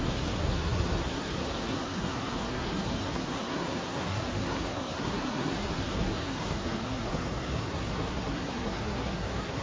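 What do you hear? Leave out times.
Waterfall pouring off a rock face into the sea: a steady rush of falling water that slowly grows fainter.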